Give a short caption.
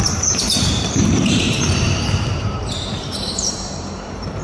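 Basketball being dribbled on a hardwood gym floor, repeated bounces echoing in the large hall, with a few sneaker squeaks and indistinct players' voices.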